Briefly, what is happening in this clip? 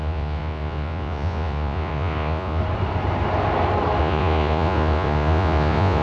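GE C40-9W diesel-electric locomotives leading an intermodal freight train approach under power: a steady engine drone with a low hum, growing steadily louder as the train nears.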